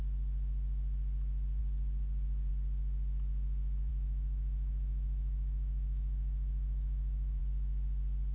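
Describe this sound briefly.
Steady low electrical mains hum, with a stack of fainter overtones above the fundamental and no change in pitch or level.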